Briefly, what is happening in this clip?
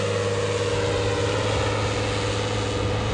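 Engine of a large radio-controlled Udet U 12 Flamingo biplane model driving its propeller.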